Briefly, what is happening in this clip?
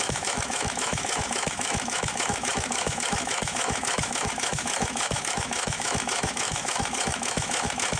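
A 1926 International Harvester M type 3 HP stationary engine running on a petrol/kerosene mix: a fast, even mechanical clatter that goes on without a break.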